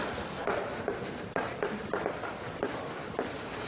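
Chalk writing on a blackboard: faint, short, sharp taps and scratches as the chalk strikes and drags across the board, about ten at irregular intervals.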